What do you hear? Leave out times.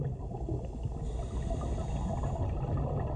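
Underwater sound picked up through a scuba diver's camera housing: a steady muffled rumble of water noise.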